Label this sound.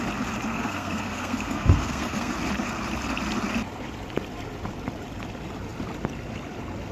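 fountain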